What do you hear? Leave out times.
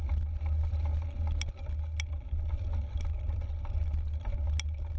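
Wind buffeting the microphone of a handlebar-mounted action camera on a moving bicycle, a steady low rumble, with scattered sharp clicks and rattles from the bike jolting over the trail.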